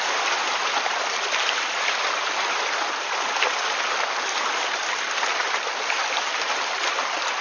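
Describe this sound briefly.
Steady sound of moving water, a continuous even rush like a gently flowing stream, swelling slightly now and then.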